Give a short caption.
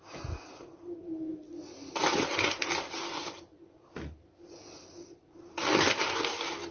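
A spoon scooping dry powdered flour and tipping it into a bowl of gram flour: three dry, scraping rustles, with a faint steady hum underneath.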